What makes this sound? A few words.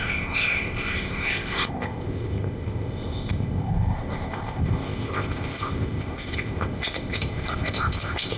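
animal calls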